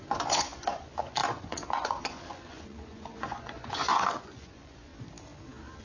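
Small hard makeup items clinking and rattling as they are sorted through: a run of quick clicks in the first two seconds, then a louder clatter about four seconds in.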